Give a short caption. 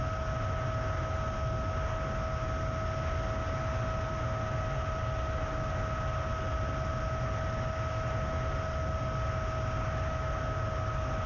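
FPV quadcopter's motors and propellers running at an unchanging speed: a steady high whine over a constant rushing noise.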